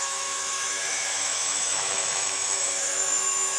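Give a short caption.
EXI 450 SE electric RC helicopter in flight: the high-pitched whine of its motor and gearing over the whir of the rotor blades, steady with small wavers in pitch as it hovers and manoeuvres.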